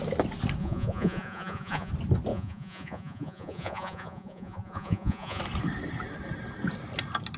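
Water lapping against the hull of a small boat, with scattered knocks and clicks from handling a fishing rod and reel.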